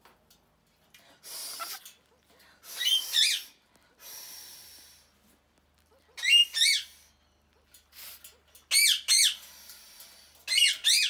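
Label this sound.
lorikeet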